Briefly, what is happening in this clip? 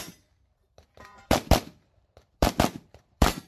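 B&T APC9 9mm short-barrelled rifle firing a stage: sharp shots in quick pairs and short strings.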